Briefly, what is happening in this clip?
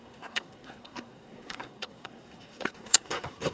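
Scattered metal clinks and knocks of gas-range burner parts being handled and set down on a vintage Universal stove.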